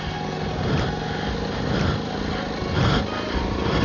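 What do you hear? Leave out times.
BMW F800GS Adventure's parallel-twin engine running as the motorcycle is ridden off-road, with a few knocks from the bike over the rough ground.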